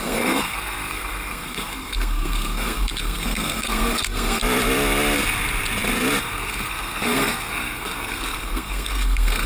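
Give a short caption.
KTM 300 XC-W two-stroke dirt bike engine revving up and down on throttle over a rough woods trail, with low rumble on the helmet-camera microphone.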